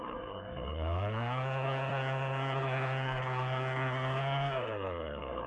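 Stihl two-stroke chainsaw idling, then revving up to full throttle about half a second in and cutting through a board of OSB. It drops back to idle about four and a half seconds in.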